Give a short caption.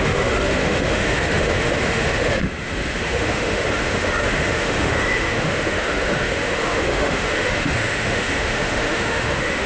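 Aerial firework shells bursting.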